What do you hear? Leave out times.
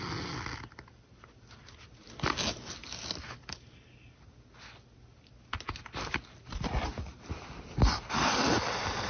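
Hand stitching through quilted fabric: thread being drawn through the cloth and the fabric handled, heard as intermittent rasping swishes.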